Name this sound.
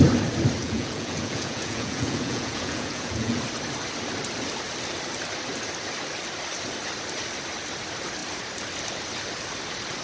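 thunder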